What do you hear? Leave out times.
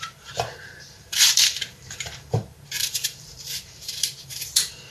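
Kitchen knife cutting through fresh apples held in the hand: irregular crisp cuts and scrapes as bruised spots are trimmed and the apples divided into pieces. A few soft knocks come between the cuts.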